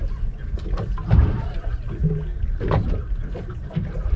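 Open-water ambience on a small fishing boat at sea: a steady low rumble of wind and water against the hull, with a few irregular knocks and splashes.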